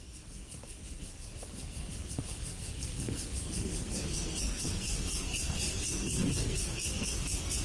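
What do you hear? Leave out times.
Cicadas in the trees make a steady, high buzzing chorus that pulses rapidly and evenly.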